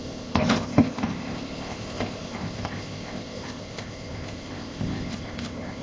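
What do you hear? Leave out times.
Canon i-SENSYS MF232w laser printer printing a report page: its drive motor runs steadily.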